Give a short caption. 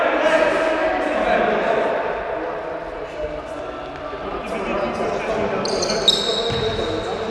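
Indoor futsal game in a reverberant sports hall: players calling and shouting to each other while the ball is kicked and bounces on the hard floor in scattered sharp knocks.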